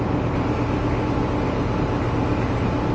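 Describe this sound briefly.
East Midlands Trains Class 222 Meridian diesel multiple unit approaching and drawing into the platform.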